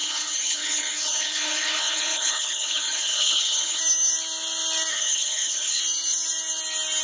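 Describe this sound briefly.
Dremel rotary tool on a flex shaft running wide open, its bit grinding the port of a Husqvarna 372 XP chainsaw's aluminium cylinder: a steady high whine over a gritty grinding hiss.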